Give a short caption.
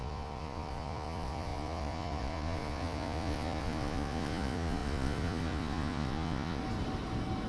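JR Freight EF210 electric locomotive pulling a container freight train away from the platform. The hum and whine of its inverter-driven traction motors, with several steady tones, grows louder as it moves past close by, over the rumble of wheels clacking across rail joints.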